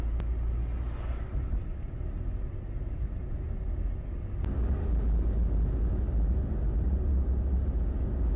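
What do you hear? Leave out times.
A car driving at road speed, heard from inside the cabin.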